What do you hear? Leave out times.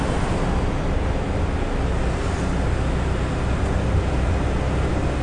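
Eicher-chassis sleeper coach cruising on the highway, heard from inside the cabin: a steady low rumble of engine and tyre noise.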